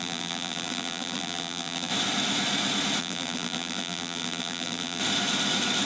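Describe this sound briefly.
Crankshaft balancing machine spinning a 454 big-block Chevy crankshaft fitted with bob weights on its belt drive.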